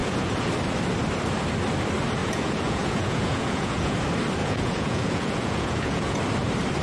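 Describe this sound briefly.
Steady rush of river water flowing, with a few faint clicks of handling scattered through it.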